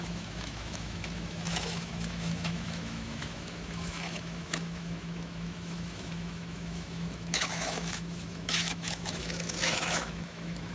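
A steel shovel scraping wet mortar in a metal wheelbarrow: several short rasping scoops, the loudest in the last four seconds. Under it, light rain hiss and a steady low hum.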